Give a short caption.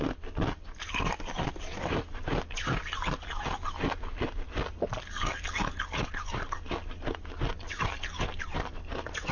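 Ice cubes crunched and chewed between the teeth, close to the microphone: a dense, unbroken run of sharp cracking crunches.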